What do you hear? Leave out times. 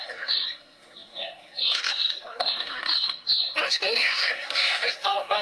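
A man's voice and laughter close to the microphone.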